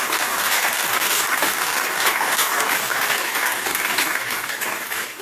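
A small group of people clapping their hands in applause. The clapping is dense and steady and dies away near the end.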